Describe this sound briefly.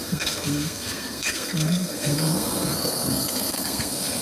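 Propane torch flame hissing steadily while it heats a brass inline valve and copper pipe for soldering.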